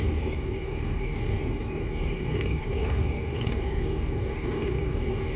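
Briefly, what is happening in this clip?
Steady drone of a 1974 Cessna 172's four-cylinder piston engine and propeller in flight, heard inside the cockpit.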